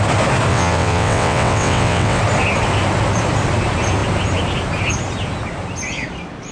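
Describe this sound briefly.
Outdoor ambience.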